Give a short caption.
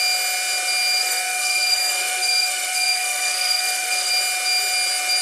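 CNC router's electric spindle running at high speed with a steady whine of several fixed tones over a hiss as the bit carves into wood.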